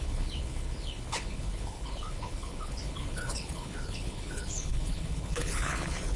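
Small birds chirping here and there over a steady low outdoor background noise. About five seconds in, a short scraping clatter of a ladle going into an aluminium pot of milk.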